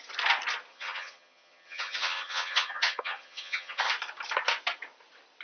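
Drink poured from a jug into a metal tankard, followed by a run of light clinks, rattles and knocks as the metal cups are handled and passed across.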